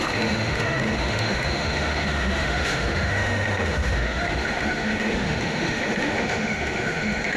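Trailer winch reeling in its cable, a steady mechanical running with a gear whir, as it drags a rusty 1946 Hudson pickup toward the trailer bed. A few sharp knocks come through, the loudest near the end.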